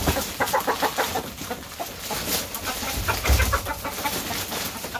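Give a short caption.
Chickens clucking and squawking while loose wood shavings are tossed and rustle across the coop floor.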